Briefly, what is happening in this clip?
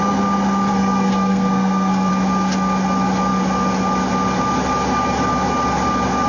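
Bombardier CRJ-900LR jet engines heard from inside the cabin while taxiing: a steady whine over a deep hum.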